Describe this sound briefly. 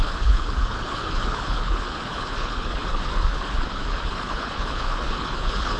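River rapids rushing over rocks, with wind buffeting the microphone in irregular low thumps.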